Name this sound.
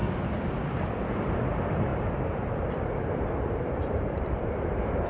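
airplane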